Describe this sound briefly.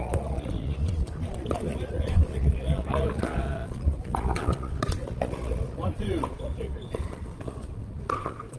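Pickleball paddles striking a hard plastic ball during singles rallies: sharp, hollow pocks at irregular intervals, with voices in the background.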